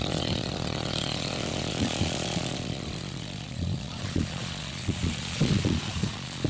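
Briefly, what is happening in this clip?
Engine of a small racing motorboat (bangka) running flat out as it speeds past, a steady high-revving drone.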